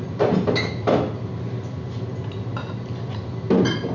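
Dishes and cutlery clinking at a table: a few sharp clinks in the first second or so, one with a short ring, then another near the end, over a steady low room hum.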